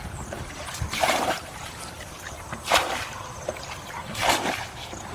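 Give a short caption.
Water being bailed by hand from a muddy ditch with a bucket.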